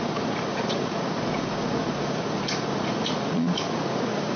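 Scattered sharp clicks and ticks, about six of them, the loudest about two and a half seconds in, as a syrup bottle is handled and squeezed over a plate. A brief low hum comes about three and a half seconds in.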